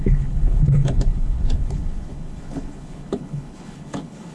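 Small, irregular clicks and taps of metal hardware being handled as a bracket and screw are fitted by hand to the end cap of an LED light bar. A low rumble underlies the first two seconds, then falls away.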